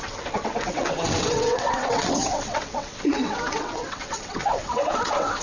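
A flock of laying hens clucking in short, scattered calls, with a burst of rustling noise about one and a half seconds in.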